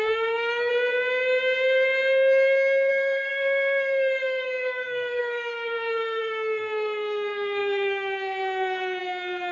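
A siren winding up: a loud, pitched wail that rises over about two seconds, holds, then slowly sinks in pitch.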